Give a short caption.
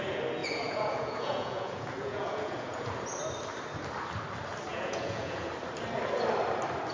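Celluloid table tennis balls clicking off bats and tables again and again, each hit a short sharp tick, some with a brief high ping, echoing in a large sports hall over background voices.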